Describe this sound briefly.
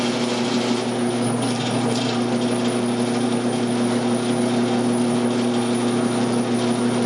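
Electric meat grinder's motor running with a steady hum, driving ground meat through a stuffing tube into a summer sausage casing.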